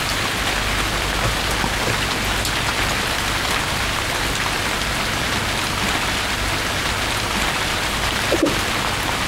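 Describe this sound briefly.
Steady rain falling, an even hiss.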